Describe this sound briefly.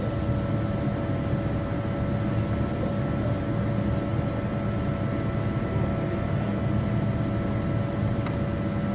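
Steady jet engine and rushing air noise inside a Boeing 787 cabin during the climb after take-off, with a constant hum of several steady tones.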